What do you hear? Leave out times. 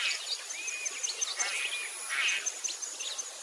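Wild birds chirping and singing outdoors, several short calls and trills overlapping throughout.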